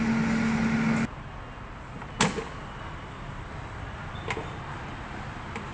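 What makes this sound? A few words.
air fryer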